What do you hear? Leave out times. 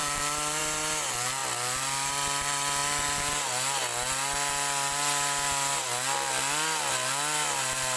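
Two-stroke chainsaw ripping a log along its grain under full throttle. The engine note sags and recovers again and again as the chain bites and clears, under a steady chip-cutting hiss.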